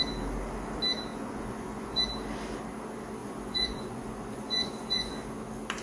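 Photocopier touch-panel key beeps: about seven short, identical high beeps at uneven intervals as on-screen settings are pressed, then a click near the end.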